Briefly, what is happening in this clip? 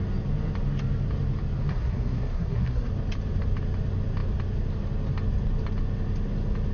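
Magirus Deutz truck's air-cooled diesel engine running steadily, heard from inside the cab while driving a gravel track, with knocks and rattles from the cab.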